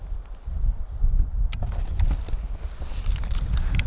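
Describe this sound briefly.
Footsteps through dry grass and brush.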